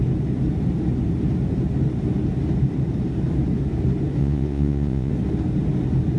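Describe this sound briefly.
Steady low roar of a Boeing 757-200's engines and airflow heard inside the cabin over the wing during the climb after takeoff, with a constant low hum running under it.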